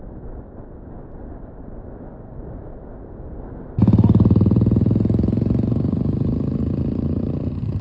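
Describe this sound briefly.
Royal Enfield motorcycle running on the move, with an even rush of road and wind noise.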